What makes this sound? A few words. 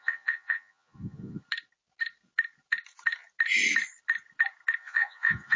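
clicking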